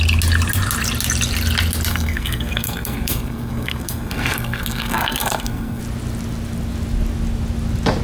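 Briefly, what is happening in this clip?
Chayote juice being poured from a pitcher into glasses packed with ice, the liquid splashing and trickling over the cubes with small clicks of ice.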